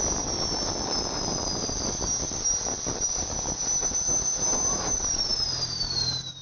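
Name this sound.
angle grinder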